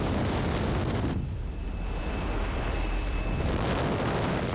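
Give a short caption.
Loud rushing wind on a skydiver's camera microphone, starting at the open door of a jump plane at altitude.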